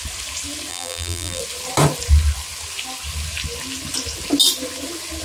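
A spoon stirring chicken legs and spices in a pressure-cooker pot, scraping and knocking against the metal, with a sharp clink about two seconds in and a louder one near the end, over faint frying.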